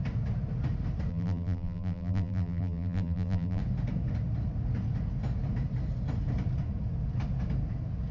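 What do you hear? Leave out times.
R62A subway car running at steady speed between stations, heard from inside the car: a continuous low rumble of steel wheels on rail, with faint scattered clicks from the track.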